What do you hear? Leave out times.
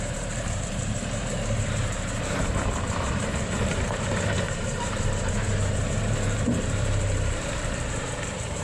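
Four-wheel-drive ute's engine running at low revs as it crawls over a rutted dirt track. A few sharp thumps.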